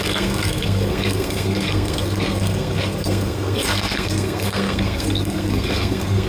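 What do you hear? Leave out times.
Biting kernels off a boiled corn cob and chewing them, in a few short crunchy bursts, over a steady low hum.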